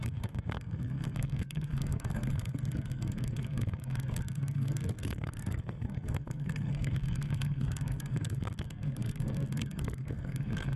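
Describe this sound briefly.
Mountain bike ridden fast downhill on a dirt trail, heard through an action camera worn by the rider: a steady wind rumble on the microphone over tyre noise on dirt, with frequent clicks and rattles as the bike goes over bumps.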